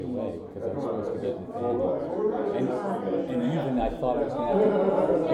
neoscenes: open-house at Jerrys